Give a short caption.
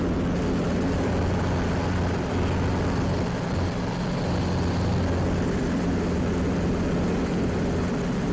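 Helicopter engine and rotor running in steady flight, heard from inside the cabin as a loud, constant drone with a deep hum.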